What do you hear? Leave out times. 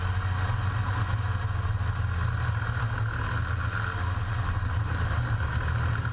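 Racing kart's two-stroke engine at full race pace, heard onboard: a loud, continuous engine note that drops and climbs in pitch several times as the kart brakes and accelerates through the corners.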